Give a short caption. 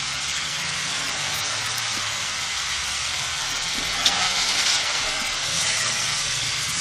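Open telephone line on a call-in broadcast carrying steady background hiss and a low rumble from the caller's end.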